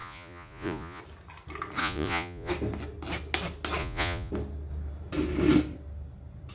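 Metal spoon scraping and pressing watermelon pulp against a stainless steel mesh strainer: a quiet run of short scrapes, mostly in the middle stretch.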